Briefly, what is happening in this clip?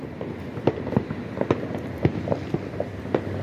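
Fireworks and firecrackers going off all around: a dense, irregular crackle of pops with louder bangs scattered through it, and voices talking now and then.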